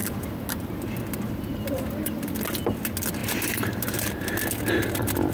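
Small scattered clicks and rustles of small objects being handled inside a car, with a sharper click about three seconds in, over a low steady hum.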